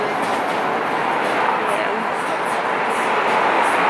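Loud, steady roar of downtown street noise, swelling slightly near the end.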